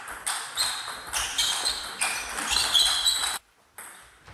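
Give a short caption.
Table tennis ball clicking sharply off bats and the table in quick, irregular succession during a rally.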